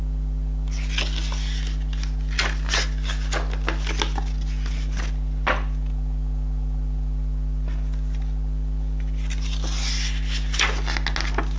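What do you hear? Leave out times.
Pages of a paper CD booklet being turned and handled.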